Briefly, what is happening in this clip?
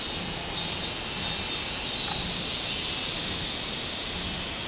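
Robust cicadas (minmin-zemi) singing in the trees.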